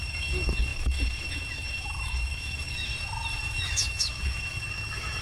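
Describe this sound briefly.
Outdoor ambience.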